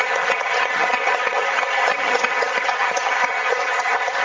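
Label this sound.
applause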